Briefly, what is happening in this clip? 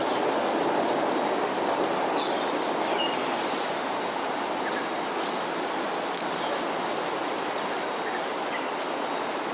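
Steady hum of distant road traffic, with short high bird chirps scattered throughout.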